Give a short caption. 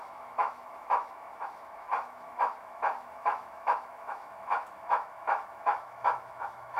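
Chuffing of an O gauge model steam locomotive pulling away.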